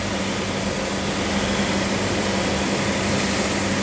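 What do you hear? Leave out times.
Steady electrical hum of a medium-voltage switchgear room, with one strong low tone and a few fainter higher tones, and a few faint clicks.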